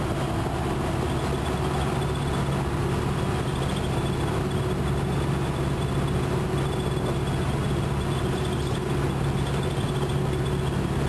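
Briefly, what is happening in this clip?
Inside a 1996 Nova Bus Classic at highway speed: its Detroit Diesel Series 50 engine running steadily under road and tyre noise, with a thin, steady high whine over the top.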